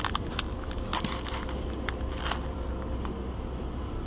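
Handling noise of a dashboard-mounted camera being straightened by hand: a scatter of clicks, taps and rustles, bunched near the start, then a few more about a second in, midway and near the end. Underneath is the steady low road and engine rumble inside a moving car.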